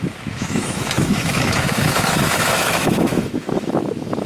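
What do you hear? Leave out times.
Radio-controlled drag car with a Velineon 3500kV brushless motor accelerating.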